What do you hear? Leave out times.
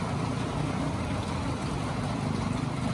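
Heavy rain falling in a steady hiss on a wet street, with passing road traffic.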